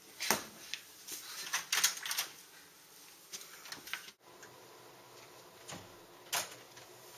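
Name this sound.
door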